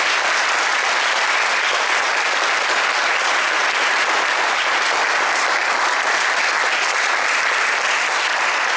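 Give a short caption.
Audience applauding.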